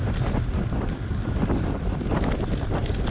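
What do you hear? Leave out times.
Wind buffeting the microphone of a bicycle-mounted camera at about 25 mph: a steady, loud rushing noise, heaviest in the low end, with scattered sharp clicks.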